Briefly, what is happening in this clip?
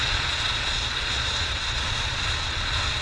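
Honda XR 600 air-cooled single-cylinder four-stroke engine running under way on a trail ride.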